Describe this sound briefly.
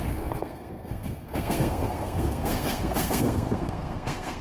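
Passenger train running on the rails, heard from inside the carriage.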